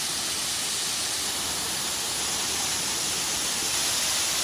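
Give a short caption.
Cambugahay Falls' cascades pouring, a loud, steady, even hiss of falling water.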